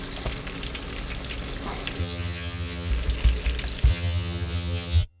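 Egg-washed, floured slices of elk heart frying in a shallow layer of hot oil in a pan: a steady sizzle with fine crackles. A few low thumps come near the end, then the sound cuts off abruptly.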